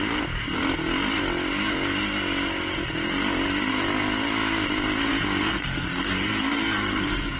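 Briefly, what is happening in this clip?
Polaris Outlaw sport quad's single-cylinder four-stroke engine running hard at race speed, its revs rising and falling over and over as the throttle is worked.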